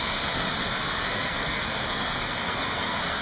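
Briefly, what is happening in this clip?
Steady rush of ocean surf breaking on a sandy beach, swelling and easing slowly.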